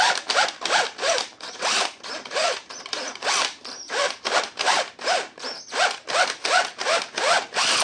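DeWalt cordless drill with an 11/32-inch bit boring into an engine's aluminium crankcase, the hole being opened up for a pipe-thread tap. The trigger is pulsed about three times a second, so the motor whines up and down in short bursts.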